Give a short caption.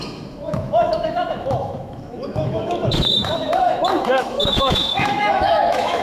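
Basketball players shouting and calling out over each other in a gym, with a ball bouncing on the hardwood court now and then.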